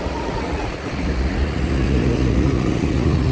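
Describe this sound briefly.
Slow city traffic: car and bus engines running.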